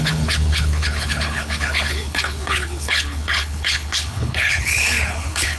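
A spoon stirring thick slime in a plastic bowl: quick scrapes and clicks against the bowl, several a second, over a steady low hum.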